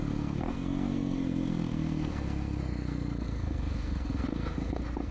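Honda XRE 300's single-cylinder engine running through an aftermarket Dore exhaust while riding; the engine note drops lower about halfway through.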